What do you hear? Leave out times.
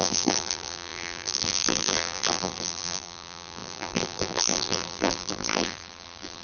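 Irregular scuffs and footfalls on concrete from a person and a young basset hound running about and chasing each other, with quiet gaps in between.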